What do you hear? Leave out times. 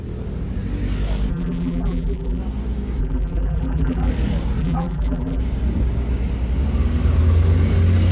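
Men of a Taiwanese xiaofa ritual troupe chanting with their hand drums silent, over a steady low hum.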